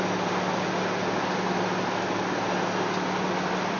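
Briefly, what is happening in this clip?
Machinery of a small feed pellet plant running: a steady electric-motor hum over dense mechanical noise from the mixer and screw conveyors.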